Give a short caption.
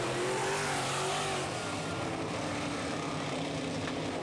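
A pack of dirt-track modified race cars racing at full throttle, several engines running together.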